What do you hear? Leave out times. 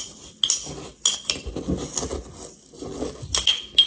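Metal spoon stirring dry seasoning mix in a glass mason jar. It clinks against the glass in about ten sharp, irregular ticks, with the soft grating of the dry mix between them.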